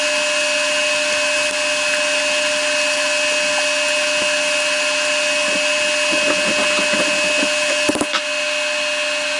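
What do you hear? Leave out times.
Steady hum and hiss of workshop machinery.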